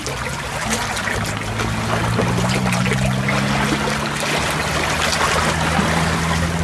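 Shallow seawater lapping and trickling, with faint irregular ticks of small splashes. A low, steady hum comes in about a second or two in and continues.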